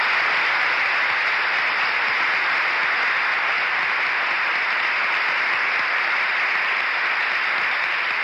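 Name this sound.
applause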